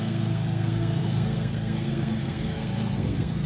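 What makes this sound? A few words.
lawn mower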